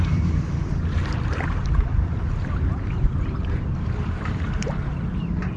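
Steady low rumble of wind over open lake water, with a few faint ticks and small chirps scattered through it.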